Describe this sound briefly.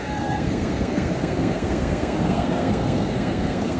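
Wind buffeting the microphone over the steady wash of surf on a beach.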